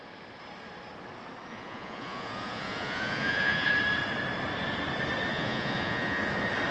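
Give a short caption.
Boeing 737-700's twin CFM56-7B turbofans spooling up from idle to take-off thrust.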